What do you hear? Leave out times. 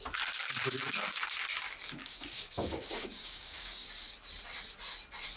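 Aerosol spray-paint cans hissing in rapid short bursts.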